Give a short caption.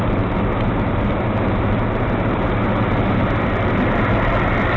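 Steady engine and tyre noise inside a moving car at highway speed, with a low hum under an even rush of road noise.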